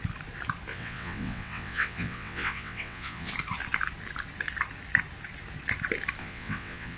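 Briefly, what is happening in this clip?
A Staffordshire bull terrier chewing a chew treat: faint, irregular crunching and clicking of her teeth on it.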